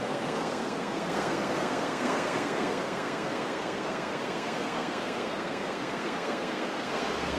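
Steady rushing noise with no distinct events, fading in at the start. A low steady hum joins near the end.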